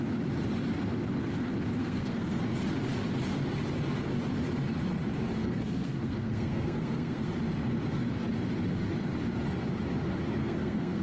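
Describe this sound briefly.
Freight train of cement hopper wagons rolling past close by: loud, steady noise of steel wheels running on the rails.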